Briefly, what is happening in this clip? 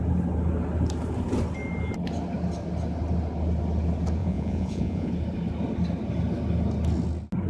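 Engine and road noise of a vehicle climbing a winding mountain road, heard from inside the cabin as a steady low hum.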